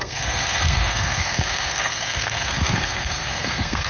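Bacon strips sizzling as they are laid into a cast iron skillet. The sizzle starts suddenly a moment in and then holds steady.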